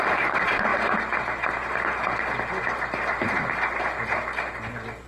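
Audience applauding, loudest at the start and thinning to scattered claps before dying away near the end.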